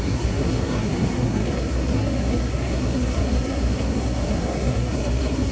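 Steady low rumble of machinery running, with a constant deep hum underneath.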